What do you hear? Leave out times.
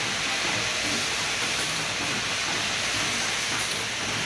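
Steady hiss of a running pneumatic infusion-cap assembly machine, even in level with no clear beat.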